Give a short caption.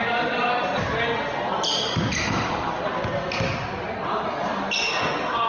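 Basketball bouncing on a hard gym floor, in irregular thuds, among players' indistinct voices and calls.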